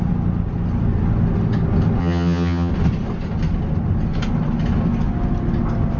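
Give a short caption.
Diesel city bus engine running as the bus drives along, heard from inside the cabin, with occasional clicks and rattles.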